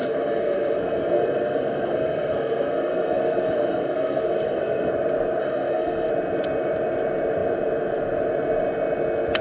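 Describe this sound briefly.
Underwater sound of a shallow winter sea: a steady, muffled rush of moving water with scattered faint clicks and ticks.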